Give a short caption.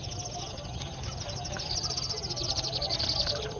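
Insects buzzing steadily with a high continuous tone.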